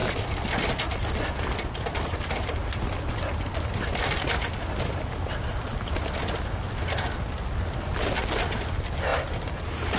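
Bicycle being ridden along an unpaved trail: a steady low wind rumble on the microphone, with scattered rattles and knocks from the bike over the rough surface, loudest about three and a half seconds in and again near the end.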